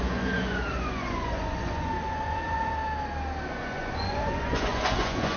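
Propane-powered Yale forklift engine running as it handles a pallet, with a slow wailing tone that falls and then rises again. A quick cluster of knocks and rattles comes about five seconds in.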